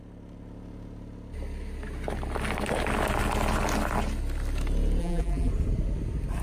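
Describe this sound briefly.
A car tyre rolling slowly over objects on pavement, with a low rumble under a series of crushing sounds.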